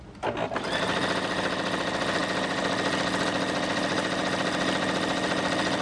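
Electric sewing machine running at a steady speed, stitching a straight seam; it starts about half a second in, with a fast, even needle rhythm and a steady motor hum.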